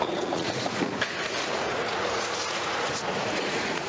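Soft-serve ice cream machine wrapped in plastic film being rolled and turned by hand across a hard floor: a steady rolling rumble with the film rustling and a few light knocks.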